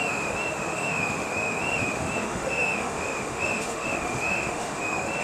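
A whistle blown in short, even blasts, about three a second, over the steady background noise of a crowd.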